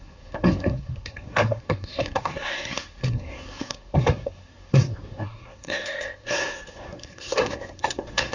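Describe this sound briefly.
Ratchet on a spark plug socket worked by hand to loosen a spark plug: irregular metallic clicks and knocks of the tool, with hand and tool handling around the engine.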